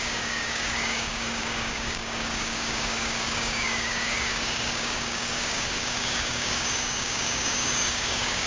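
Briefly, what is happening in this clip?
Radio-controlled model plane in flight, heard from a camera riding on board: a loud, steady rush of propeller and wind noise with a steady low hum and a thin, higher whine that wavers in pitch now and then.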